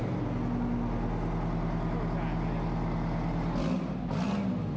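Detroit diesel engine of a Kenworth K-Whopper cabover race truck running at a steady idle, with a short rise in pitch about four seconds in.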